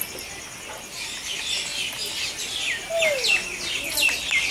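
Small birds chirping: a run of short, high, falling notes that grow busier in the second half, several a second, with one lower falling call about three seconds in.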